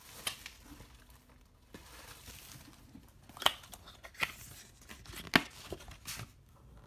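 Plastic shrink wrap being torn and peeled off a Blu-ray steelbook case: rustling and crinkling with several sharp crackles, the loudest about five and a half seconds in.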